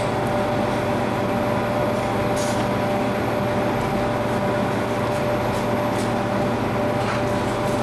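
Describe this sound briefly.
Steady machine hum with a few held tones and a low rumble, the even drone of running equipment, with a few faint light clicks.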